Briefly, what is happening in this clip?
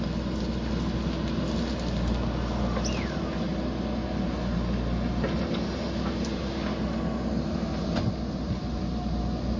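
JCB backhoe loader's diesel engine running steadily under working load as the backhoe digs a trench, with a few sharp knocks scattered through.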